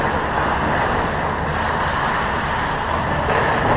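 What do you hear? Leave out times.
Ice hockey skate blades scraping and swishing on rink ice in repeated strokes, with a few sharp knocks of sticks and puck.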